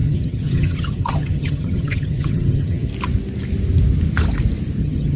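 Pond water sloshing and dripping as hands work through a netting fish trap held in the water. There are scattered small splashes and drips over a low, uneven rumble.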